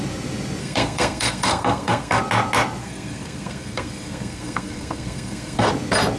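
Hammer tapping on a screwdriver to knock apart a quarter-turn ceramic faucet cartridge. There is a quick run of about ten light taps, about five a second, then a pause, then three louder blows near the end.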